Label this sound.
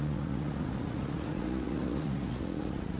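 ambulance siren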